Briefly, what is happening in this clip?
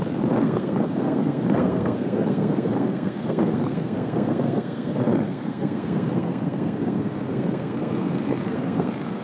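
Wind rushing and buffeting over the microphone with a vehicle engine running underneath, recorded from a moving vehicle on the road. The noise is steady and loud, with frequent irregular gusts.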